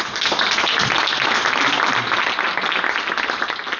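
Audience applauding, swelling about half a second in and cutting off suddenly near the end.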